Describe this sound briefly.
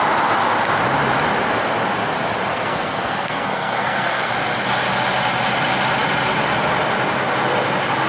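Road traffic.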